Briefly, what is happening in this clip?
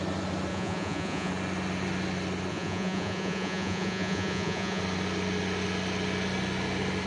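Tractor diesel engines running steadily while ploughing a flooded rice paddy.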